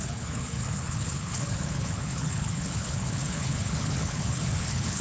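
Steady low rumble of outdoor background noise with a thin, steady high whine above it; no monkey calls stand out.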